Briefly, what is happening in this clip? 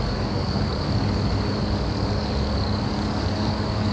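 Wood crickets (Nemobius sylvestris) singing in chorus from the leaf litter: a steady high purring trill that never lets up, over a low background hum.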